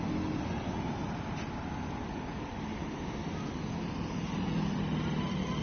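Steady road traffic noise, with a low engine hum from a passing vehicle growing slightly louder in the last couple of seconds.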